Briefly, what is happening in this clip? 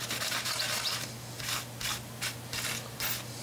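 Cloth dampened with isopropyl alcohol wiping old thermal paste off a laptop's CPU and GPU chips.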